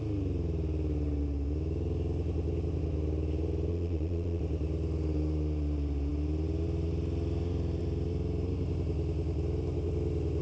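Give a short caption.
Motorcycle engine running at low revs as the bike rolls at walking pace. There is a steady low engine note.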